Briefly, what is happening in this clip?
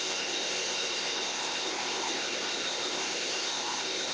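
Shop vacuum running steadily beside a drill press whose plug-cutting bit is boring plugs out of a walnut scrap, the bit's friction against the wood making smoke that the vacuum draws away.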